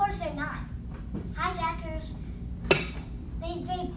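Brief stretches of soft talk from people in a small room, with one sharp click or knock nearly three seconds in, the loudest sound.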